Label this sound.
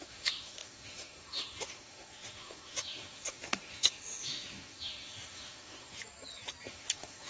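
bird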